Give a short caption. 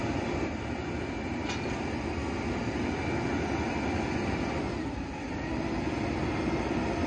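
Diesel engine of a roll-off garbage truck running steadily.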